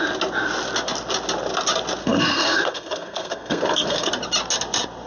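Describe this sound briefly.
Hand rummaging among cables and plastic connectors inside a desktop computer case.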